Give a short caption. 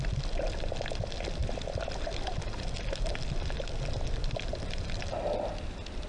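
Water recorded underwater over a coral reef: muffled gurgling and sloshing with many scattered sharp clicks and crackles.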